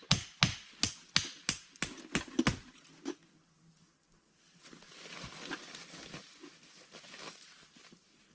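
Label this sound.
knocking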